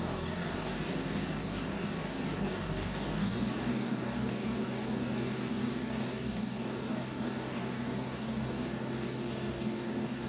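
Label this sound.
tractor engine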